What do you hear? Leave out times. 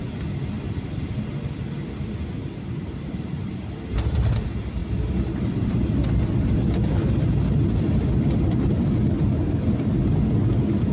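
Boeing 737-800 landing, heard from inside the cabin.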